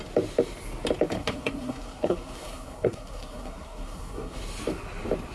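Passenger railway carriage starting to move, giving a series of irregular sharp knocks and clanks over a low rumble, bunched in the first couple of seconds and then sparser. A short hiss comes near the end.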